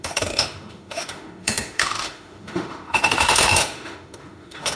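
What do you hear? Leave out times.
Stainless-steel moka pot parts being handled on a stone countertop: irregular metallic clinks and clanks, some with a short ring, over a faint steady low hum.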